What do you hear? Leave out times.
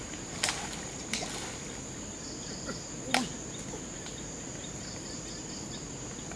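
A steady high-pitched insect drone over a low wash of water noise.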